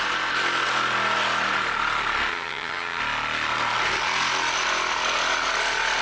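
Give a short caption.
DeWalt 20-volt cordless reciprocating saw with a Diablo carbide demolition blade cutting through a steel bolt embedded in a wooden deck board.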